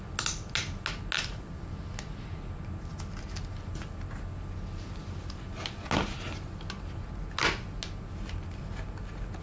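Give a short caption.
Sharp plastic clicks and clacks of a clear iPad case being handled and the 12.9-inch iPad Pro pressed into its frame until it snaps in: a quick cluster of three or four clicks.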